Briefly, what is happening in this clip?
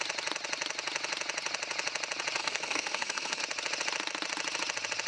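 A&K full-metal M60 airsoft electric gun firing one long unbroken full-auto burst: a rapid, steady clatter of the gearbox cycling as the remaining BBs in the box magazine are dumped.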